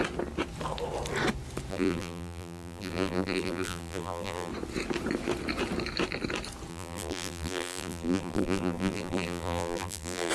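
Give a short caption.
Close-up chewing and biting sounds of a person eating soft cream cake with chopsticks: many small clicky mouth sounds.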